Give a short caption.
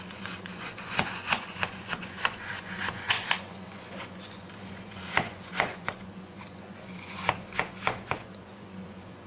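Kitchen knife cutting a frozen slab of homemade vegetable bouillon into cubes on a cutting board.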